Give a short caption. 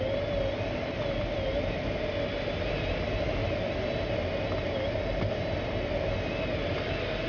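Steady rushing airflow noise in the cockpit of an SZD-51-1 Junior glider in flight, with a continuous, slightly wavering tone over it.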